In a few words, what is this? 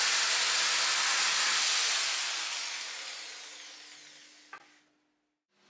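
jigsaw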